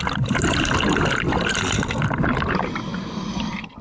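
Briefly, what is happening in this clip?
Scuba diver breathing through a regulator underwater.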